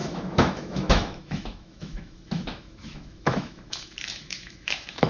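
Plastic food packaging crinkling and crackling in the hands, a string of sharp irregular crackles, as a pouch of sausage patties is opened.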